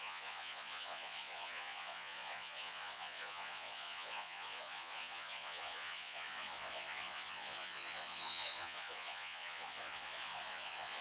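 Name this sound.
crested jay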